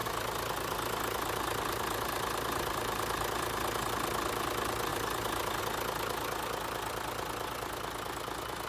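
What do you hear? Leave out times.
Hino J08C inline-six diesel engine of a 1998 Hino Ranger dump truck idling steadily.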